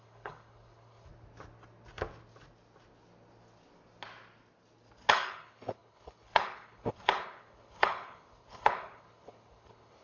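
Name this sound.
chopping and frying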